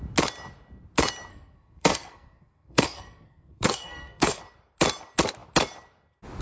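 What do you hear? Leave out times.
Type 81 light machine gun in 7.62x39 firing single shots.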